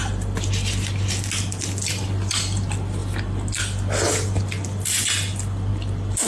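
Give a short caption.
Wet eating sounds of raw soy-marinated shrimp: many short lip smacks, sucks and chewing.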